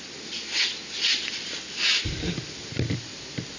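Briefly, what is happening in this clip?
Scattered handling noises against a steady faint hiss: a few brief scraping rustles.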